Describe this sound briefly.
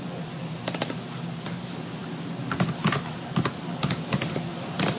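Typing on a touchscreen keyboard.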